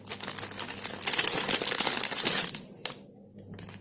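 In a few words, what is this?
plastic packaging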